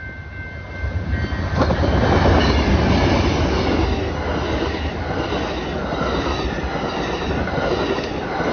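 Amtrak Southwest Chief passenger train passing at speed. A steady horn chord cuts off about two seconds in as the diesel locomotives arrive. Then the bilevel Superliner cars rumble and clatter past, with an even rhythm of wheels striking the rail joints and crossing, and the sound fades as the last car goes by near the end.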